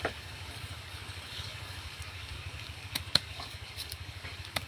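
Hands digging and scraping in dry, cracked mud and grass, giving a sharp click just after the start and a few fainter clicks and crackles later, over a steady low rumble.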